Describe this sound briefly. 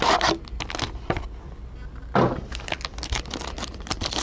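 Foil wrapper of a 2018-19 Upper Deck SP Game Used hockey card pack being crinkled and torn open by hand.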